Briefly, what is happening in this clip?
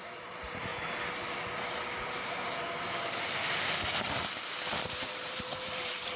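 Hoover vacuum cleaner running steadily close to the microphone: a loud rush of air with a steady whine underneath, broken by irregular rustling and rattling.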